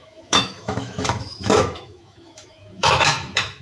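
Aluminium pressure cooker being opened: a series of metal clanks and scrapes as the lid is twisted free of the rim and lifted off, the loudest near the end. The cooker has been switched off after its three whistles.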